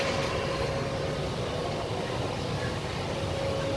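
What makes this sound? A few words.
ambient noise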